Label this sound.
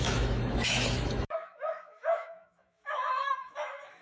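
cat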